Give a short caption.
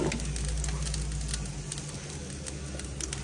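Sausages sizzling and crackling on a barbecue, over a steady low hum, with scattered small clicks and a couple of short knocks.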